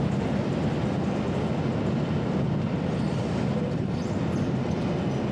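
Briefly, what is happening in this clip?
Passenger coaches rolling past: a steady rumble of steel wheels on rail with rhythmic clicks as the bogies cross rail joints.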